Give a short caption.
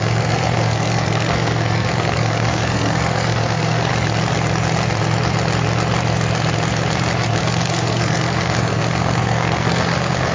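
Pro Modified drag car's engine idling loudly and steadily.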